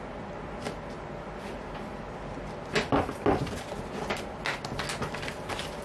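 Tarot cards being handled: two sharp knocks of the deck on the table about two and a half seconds in, then a run of light card flicks and rustles, over a steady low room hum.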